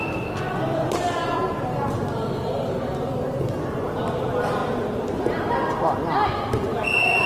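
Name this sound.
whistle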